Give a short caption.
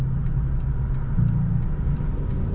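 Car driving on a wet road, heard from inside the cabin: a steady low rumble of engine and tyre noise, with scattered faint ticks.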